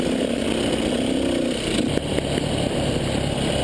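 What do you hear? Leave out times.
KTM dirt bike engine running under throttle while riding over sand dunes, its pitch rising and falling as the rider revs and eases off, with a few brief drops in level.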